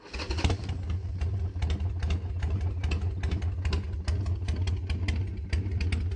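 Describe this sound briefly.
Harley-Davidson Sportster 1200 air-cooled V-twin started.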